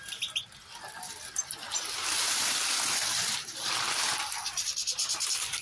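European goldfinches feeding at seed trays: a couple of short high chirps about half a second in, a swell of rustling noise around the middle, and quick pattering ticks near the end.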